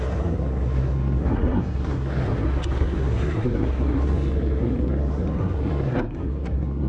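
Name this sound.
jet ski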